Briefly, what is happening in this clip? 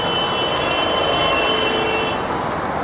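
Steady din of vehicles on a busy street.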